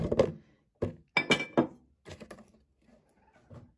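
A square Paşabahçe glass storage jar being slid out of its cardboard box, the cardboard rustling and scraping. About half a second in, the jar and its glass lid knock down on a wooden table in a few sharp thunks, with a brief glassy clink. Smaller knocks follow.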